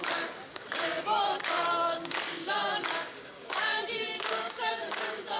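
Crowd of marchers singing together in unison, in short sung phrases with brief gaps between them.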